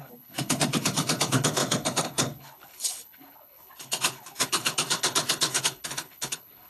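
Rapid, even knocks of a hand hammer on steel rebar being set into a tiled wall. They come in two bursts of about two seconds each, at roughly ten strikes a second.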